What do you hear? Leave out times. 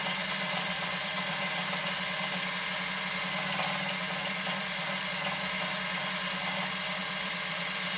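Handheld rotary tool with a sanding drum running at a steady speed, sanding wooden tank-track links: an even motor hum with the rasp of the drum rubbing on the wood.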